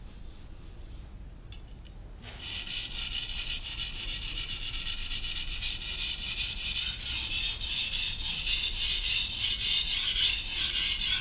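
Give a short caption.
A steel knife blade being sharpened on a Naniwa Professional 600 grit whetstone: rapid, rhythmic back-and-forth scraping strokes of steel on stone.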